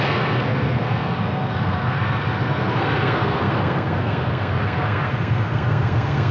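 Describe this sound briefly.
Boeing 747-8's four GEnx jet engines at takeoff power: a loud, deep, steady rumble.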